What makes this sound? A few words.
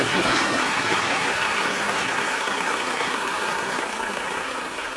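motor vehicle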